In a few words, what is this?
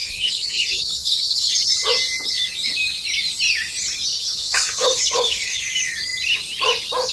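rooster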